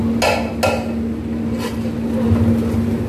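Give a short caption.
Long metal spoon stirring and scraping layered biryani rice in an aluminium cooking pot.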